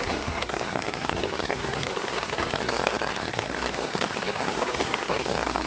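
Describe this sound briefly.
Heavy rain falling steadily, a constant hiss.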